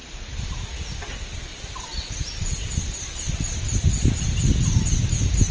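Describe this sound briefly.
Birds calling.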